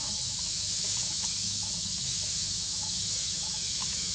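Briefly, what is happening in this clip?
Steady high-pitched outdoor background hiss with a low hum beneath it, unchanging throughout.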